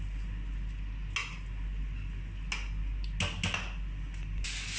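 A metal spoon clinks sharply against an aluminium cooking pot several times, with a quick cluster of clinks about three and a half seconds in, as cooked biryani rice is turned. The rice scrapes against the pot near the end, over a steady low hum.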